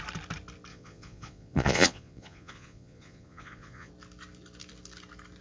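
Handling noise: small clicks and rustles of hands on plastic toy train engines and the recording phone, with a brief loud scraping rub about one and a half seconds in.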